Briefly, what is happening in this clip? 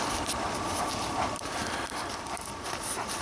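A dog panting close to the microphone, with scattered light clicks and crackles from duct-tape goggles being handled.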